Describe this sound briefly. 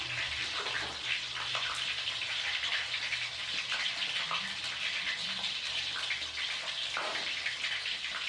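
Whole fish shallow-frying in hot oil in a wok: a steady, dense sizzle with fine crackling.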